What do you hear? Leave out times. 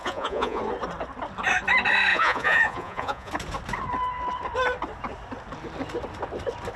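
Chickens.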